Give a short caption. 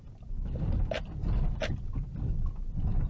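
A vehicle driving slowly over a rough dirt road, heard from inside the cabin: a low rumble from the tyres and running gear, with many irregular sharp clicks and knocks as the vehicle jolts over the bumps.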